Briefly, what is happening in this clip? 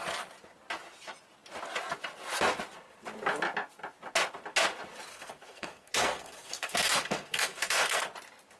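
Plastic housing and parts of a Brother laser printer being pulled, pried and shifted about on a wooden bench during a teardown.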